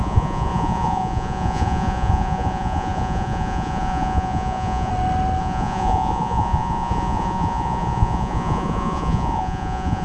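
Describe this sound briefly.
Electric motor and propeller of an Apprentice S 15e RC trainer plane whining in flight.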